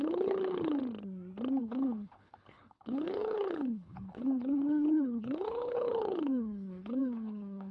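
A person's voice imitating an engine for a toy tractor: a low hummed vroom that rises and falls in pitch in three long swells of about a second each, with shorter wavering bits between them.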